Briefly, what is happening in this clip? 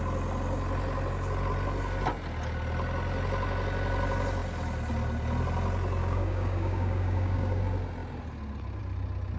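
JCB 3DX backhoe loader's four-cylinder diesel engine running steadily while the loader works.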